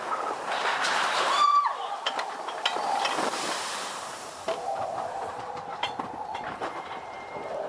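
Matterhorn Bobsleds roller-coaster car running along its steel track, rumbling with scattered clicks and clacks. There is a short high squeal about two seconds in, and a steadier whine in the second half.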